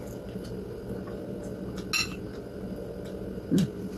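A metal fork clinks sharply once against a ceramic plate about two seconds in, ringing briefly, with a few faint small cutlery clicks around it. A short low sound comes near the end.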